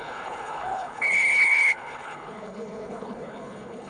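Referee's whistle, one steady blast of under a second, blown as a try is grounded at the post, over a noisy stadium crowd.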